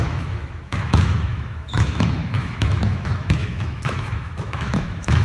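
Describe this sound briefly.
Basketballs dribbled on a hardwood gym floor: irregular, overlapping bounces from several balls, echoing in a large gym.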